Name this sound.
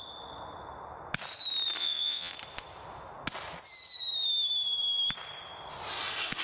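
firework candle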